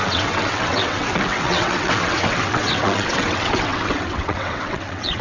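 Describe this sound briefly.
Shallow water trickling along a concrete stormwater drain, with a few sharp clicks and taps at irregular moments.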